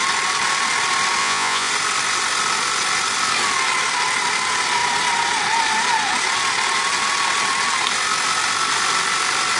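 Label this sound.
toy motor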